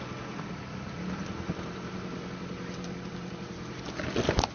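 Engine of a lifted off-road 4x4 on portal axles running steadily under load as it crawls up a steep dirt bank, with a burst of loud knocks and crackles near the end.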